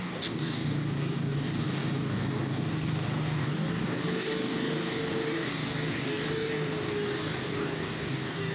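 A steady low mechanical hum, with a faint held higher tone joining about three and a half seconds in and a couple of light clicks.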